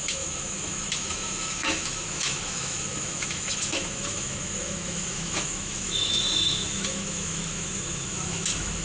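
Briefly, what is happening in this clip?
Turmeric leaves handled and folded on a steel plate.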